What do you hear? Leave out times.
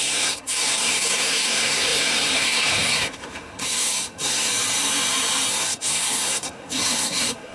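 Steel turning chisel scraping a spinning wood blank on a lathe: a loud, rasping hiss, broken again and again by sudden short gaps.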